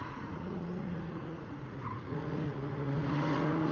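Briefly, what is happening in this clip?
Peugeot 106 XSi's four-cylinder petrol engine revving hard through the gears, its pitch climbing and dropping with each shift.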